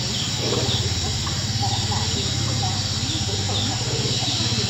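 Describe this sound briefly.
Engine of a two-wheel walk-behind tractor running steadily while it tills soil, a low even hum.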